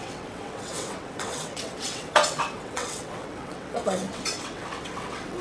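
Stainless steel dinner plates and tumblers clinking and scraping on a glass-topped table during a meal, in scattered light knocks. One sharp, ringing metallic clink stands out about two seconds in.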